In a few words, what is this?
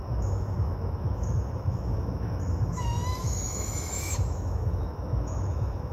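owl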